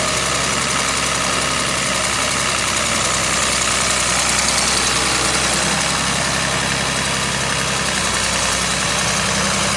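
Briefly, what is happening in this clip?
John Deere 5.9-litre six-cylinder diesel engine of a 1986 John Deere 2950 tractor running at idle, steady.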